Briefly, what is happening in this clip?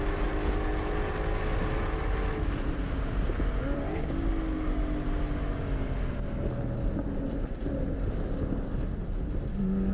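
2022 Shelby GT500's supercharged 5.2-litre V8 heard from inside the cabin on track, accelerating hard and backing off, its pitch climbing and falling several times with speed and gear changes.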